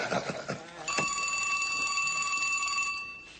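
Men laughing and talking, then a telephone rings once, a steady bell-like ring of about two seconds starting about a second in and fading near the end.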